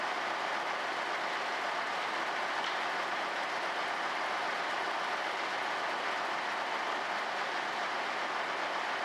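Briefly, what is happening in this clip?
Loud, steady machinery noise running without change, with no distinct knocks or pitch: the unloading of a wood-chip trailer.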